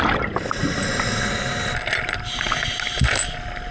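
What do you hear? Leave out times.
Scuba diver breathing through a regulator underwater.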